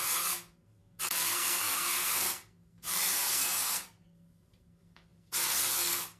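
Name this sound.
aerosol spray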